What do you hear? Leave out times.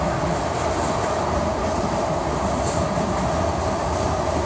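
Tank cars of a long freight train rolling past on the main line: a steady noise of steel wheels running on the rails.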